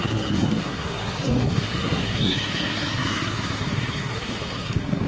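Motorcycle riding along a road, its engine running steadily under heavy wind rumble on the microphone.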